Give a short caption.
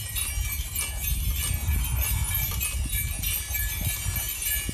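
Bells on a St Bernard's harness collar jingling steadily in quick rhythm as the dog trots pulling a sulky cart, over a low rumble of the cart rolling on pavement.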